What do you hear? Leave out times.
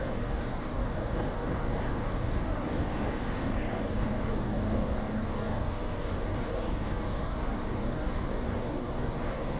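Steady low engine rumble that holds an even level throughout, with no distinct events.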